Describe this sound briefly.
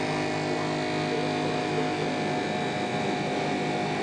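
An automatic egg washer's 12-volt DC pump running with a steady hum, its water jets spraying over the conveyor's brushes.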